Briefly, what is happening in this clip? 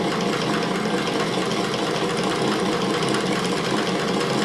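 Vintage black Singer sewing machine running steadily, with a rapid, even ticking from its needle and shuttle mechanism.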